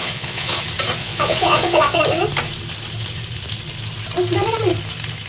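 Chopped onion, carrot and capsicum sizzling in hot oil in an iron kadhai, with a metal ladle stirring and scraping against the pan in irregular clicks.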